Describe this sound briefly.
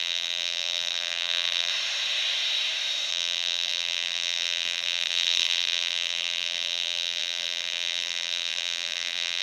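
The jet engines of a Boeing 747 freighter taxiing on the runway make a steady high whine over a rushing hiss, swelling a little a few times.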